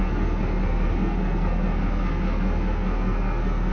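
A vehicle engine idling steadily: an even low hum with no change in level.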